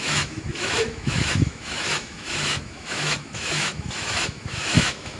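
A metal hand tool scraping back and forth along the edge of a steel mould holding a lightweight concrete block, about two rasping strokes a second. This is the block being cleaned and cut loose from the mould before it is pulled out.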